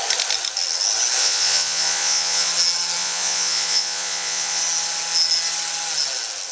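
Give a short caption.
Flexible-shaft rotary tool grinding and shaping the band holder of a roller speargun, running at a steady speed in two long spells.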